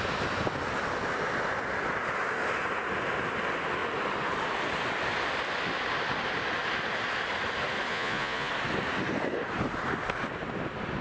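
A steady rushing noise, without any tone or rhythm, that fades out over the last couple of seconds.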